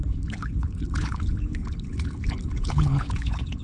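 Water trickling and pouring, with many small irregular splashes and drips.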